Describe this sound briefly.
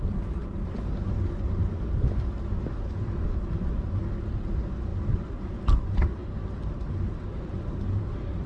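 Steady low rumble of wind buffeting an action camera's microphone, mixed with tyre noise from a bicycle riding on the road.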